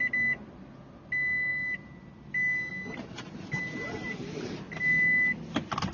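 Car's dashboard warning beeper sounding five steady high beeps, each about half a second long, roughly one a second, with a few sharp clicks near the end.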